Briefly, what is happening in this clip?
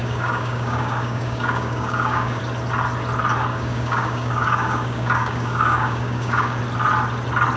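Male waxy monkey tree frog (Phyllomedusa sauvagii) giving its mating call.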